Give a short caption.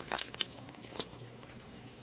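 Boston terrier crunching and chewing a raw carrot: irregular crisp crunches and bites.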